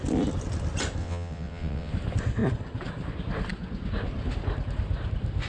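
Small motor scooter engine running at low speed with a steady low throb, and wind rumbling on the microphone.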